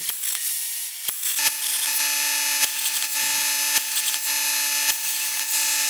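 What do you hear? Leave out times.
CNC plasma table cutting 2 mm steel plate.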